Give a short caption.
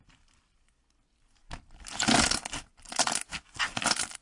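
Clear slime mixed with pink beads and glitter being squeezed, folded and stretched by hand, giving bunches of quick clicky crackling.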